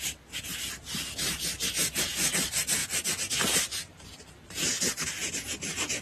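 Yellow wooden pencil writing on paper: faint, quick scratching strokes, with a short pause a little past halfway.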